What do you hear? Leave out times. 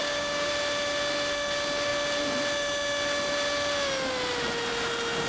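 AXN Floater Jet's electric motor and propeller whining steadily, recorded onboard with air rushing past.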